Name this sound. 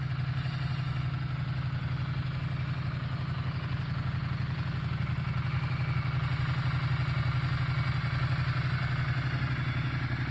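motorcycle engine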